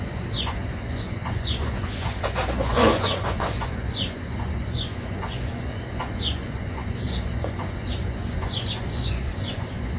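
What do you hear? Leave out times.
Felt-tip Sharpie marker squeaking on a rubber balloon as letters are drawn.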